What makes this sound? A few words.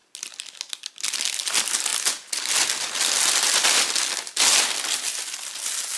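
plastic bag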